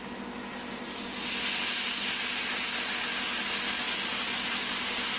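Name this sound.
frying bacon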